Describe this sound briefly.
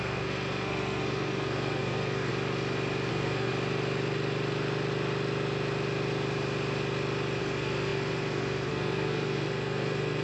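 Triumph Street Twin's 900 cc parallel-twin engine running at a steady note while riding.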